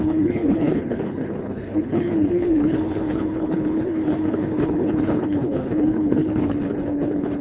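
Honda Gold Wing motorcycle cruising at steady road speed: a steady engine hum that wavers slightly in pitch, under wind and tyre noise.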